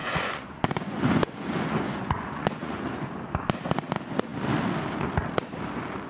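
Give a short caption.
Fireworks display.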